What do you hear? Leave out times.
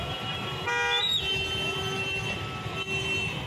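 Road traffic in a jam, with vehicle horns honking over a steady low engine rumble.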